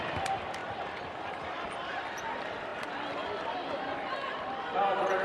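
Live basketball game sound in an arena: the ball being dribbled and sneakers squeaking on the hardwood court over crowd noise, with voices getting louder about four and a half seconds in.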